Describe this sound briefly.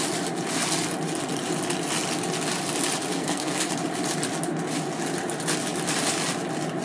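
ABU Ambassadeur 2500C baitcasting reel's spool spinning freely with a steady whir. The reel is tuned, with its oil cut to a minimum for the least drag.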